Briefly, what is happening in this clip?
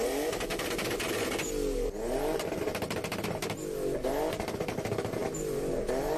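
Turbocharged engine of a modified BMW E30 revved hard again and again.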